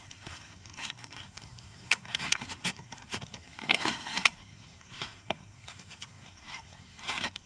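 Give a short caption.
Irregular crunches and clicks of shoes on a gravel verge and dry grass, with a plastic jar being handled.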